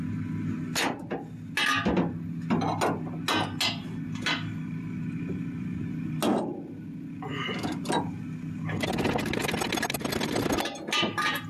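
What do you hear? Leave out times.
Steel lowering-shackle hardware and hand tools clinking and knocking as a shackle and its bolt are fitted to a pickup's rear leaf-spring hanger: scattered sharp metal clicks and knocks, with a steady low hum underneath.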